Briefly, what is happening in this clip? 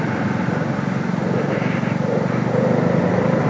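Motorcycle engine running steadily at cruising speed, heard faintly from the moving bike along with road noise.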